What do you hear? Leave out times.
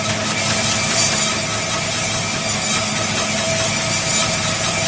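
Motorized power treadmill running steadily at a constant pace: an even motor hum with several steady tones over a whirring noise.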